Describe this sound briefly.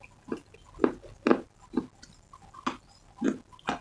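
Close-up chewing and crunching of a white chalk block between the teeth.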